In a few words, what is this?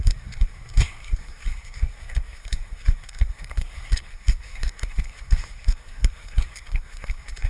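footsteps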